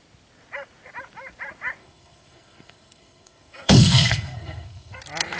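Hunting dogs barking at a bear in quick runs of barks, with a single loud, sudden bang about three and a half seconds in that fades out slowly, followed by more barking.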